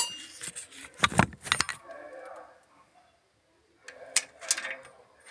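Small metal parts and tools clinking and knocking as they are handled and set down, with a heavier knock about a second in.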